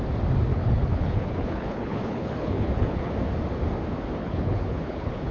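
Rough water and wind buffeting the microphone: a steady, noisy rush with a low rumble underneath.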